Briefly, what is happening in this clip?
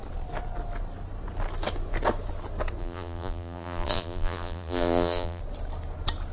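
Close-miked eating sounds: a person slurping up mouthfuls of rice noodles and chewing them, with wet mouth clicks and a few louder slurps.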